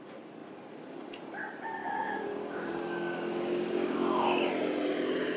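A rooster crowing over the hum of a passing motor vehicle, which grows louder from about a second in, peaks, then fades.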